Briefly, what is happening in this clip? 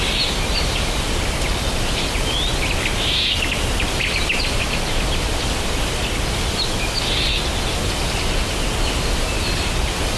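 Mixed wild birdsong, many short chirps and whistles.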